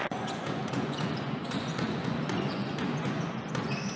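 Basketball game sound on an indoor court: the ball bouncing on the hardwood floor over a steady hall noise, with a few short knocks. A momentary dropout just after the start.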